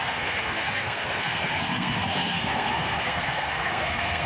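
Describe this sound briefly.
Indian Railways express train passing at high speed.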